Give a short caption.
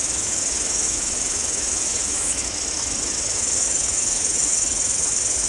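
Steady, high-pitched chorus of many insects, one continuous shrill without breaks.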